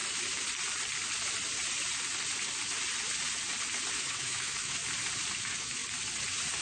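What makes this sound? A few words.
waterfall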